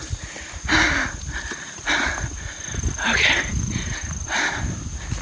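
Running footsteps and rough panting breaths about once a second, with rumble from the handheld microphone jostling. Under it, from about half a second in, a steady high insect drone.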